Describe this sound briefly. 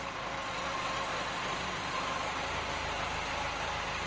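Farm tractor engine running steadily while it works a front-loader silage shear.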